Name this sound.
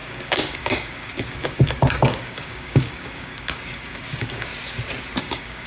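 taps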